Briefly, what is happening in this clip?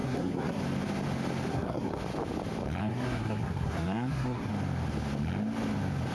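2002 Ford Ranger's 4.0 SOHC V6 running steadily at raised revs at the tailpipe while it burns off Seafoam cleaner, blowing heavy exhaust smoke.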